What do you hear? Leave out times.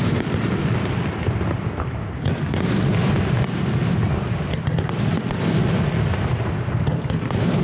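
Aerial firework shells bursting in quick succession: a long run of sharp bangs over a low rolling rumble.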